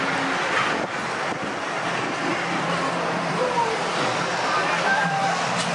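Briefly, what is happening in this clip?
Steady fairground night ambience: a continuous noisy rush over a low hum, with faint distant voices.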